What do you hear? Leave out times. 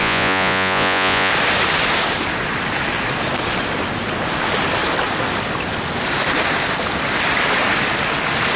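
Small sea waves breaking and washing up a sandy shore.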